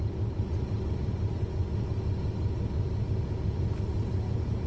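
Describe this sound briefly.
Caterpillar C13 inline-six diesel of a NABI 40-foot transit bus running steadily, heard from the rear seats inside the bus, with its engine cooling fans on. The rumble stays level throughout.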